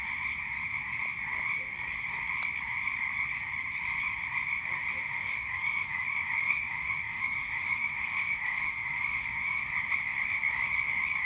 Soundscapes > Nature
Nature recording in the redwoods using Tascam dr-05 field recorder